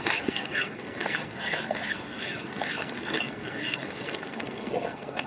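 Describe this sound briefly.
Fishing reel being cranked to retrieve a lure.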